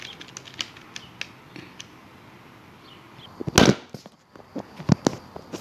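Scattered light clicks and knocks, with one loud, sharp knock about three and a half seconds in and a quicker run of knocks after it.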